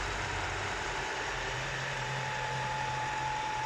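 2010 Ford Fusion Hybrid's 2.5-litre four-cylinder petrol engine idling steadily on its old oil, before an oil change or friction additive, with a thin high whine over the hum. The hum steps up slightly in pitch about one and a half seconds in.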